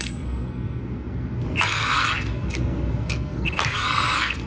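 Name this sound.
power drill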